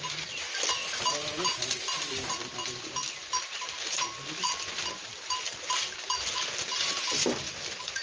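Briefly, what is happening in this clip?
A herd of goats feeding on leafy fodder: leaves rustling and twigs snapping in many short clicks.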